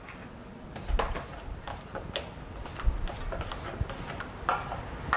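Metal spoon stirring tomato salsa in a stainless steel bowl, clinking and scraping against the sides in scattered clicks, which get louder and busier about four and a half seconds in.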